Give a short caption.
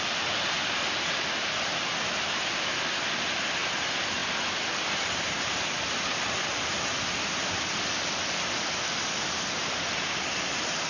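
Steady rush of water from a multi-tiered waterfall cascading down rock ledges, a constant even noise with no breaks.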